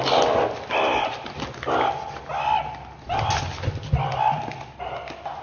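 Meerkats scrabbling through crinkling plastic bags in a cardboard box, with short animal calls repeated about once or twice a second.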